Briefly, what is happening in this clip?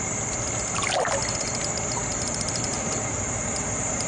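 Water splashing and sloshing beside a kayak in a few loud bursts, over a steady high chirring of night insects.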